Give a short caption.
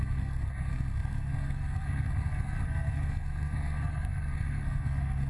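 Polaris 800 twin engine running steadily as the vehicle travels along the trail.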